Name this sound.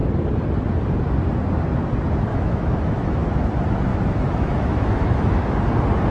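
rushing water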